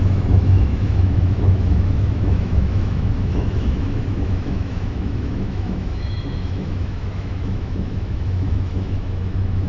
Ostrava-Mariánské Hory a Hulváky, Česká republika - Pod
Below, but not entirely under the railway bridge.
Ostrava-Mariánské Hory a Hulváky, Czech Republic, 8 November 2013